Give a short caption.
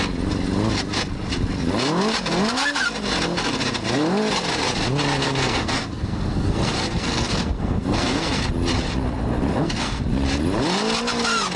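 Suzuki RF600 motorcycle engine driving an off-road buggy, heard from on board.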